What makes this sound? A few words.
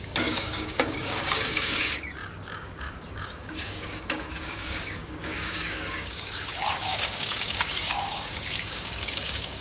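running water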